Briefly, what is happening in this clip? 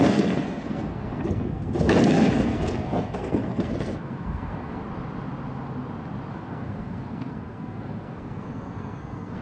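Loud explosive bangs in two clusters.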